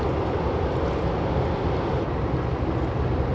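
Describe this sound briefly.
Steady low drone of a passing cargo ship's engine, over a constant rushing haze.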